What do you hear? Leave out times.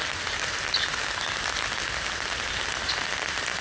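Steady rain falling on a river surface and the bank, an even hiss dotted with many small drop ticks.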